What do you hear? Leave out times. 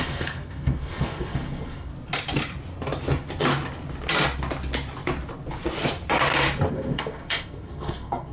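Irregular clicks, taps and knocks of a metal Upper Deck The Cup hockey card tin and its packaging being handled, set down on a glass counter and opened.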